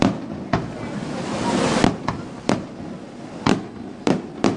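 Aerial fireworks shells bursting: about eight sharp bangs in five seconds, the last three in quick succession. A hiss swells for about a second before one of the bangs.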